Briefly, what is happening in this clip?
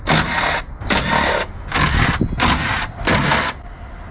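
A tool working the mounting nuts of a Suzuki Cappuccino's strut bar loose.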